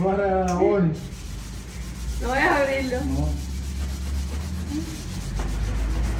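Hand sanding a primed door panel: abrasive paper rubbing back and forth over the flat surface. A person's voice comes in briefly twice, about half a second in and about two and a half seconds in.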